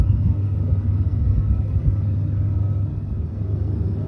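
Steady low rumble of a large motor yacht's engines while it manoeuvres, its propellers churning the water.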